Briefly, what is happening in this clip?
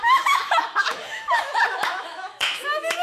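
A small group of people chattering and laughing over one another.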